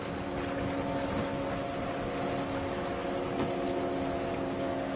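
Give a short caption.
Steady drone of ship engines passing close by, several held tones over a hiss of wind and water.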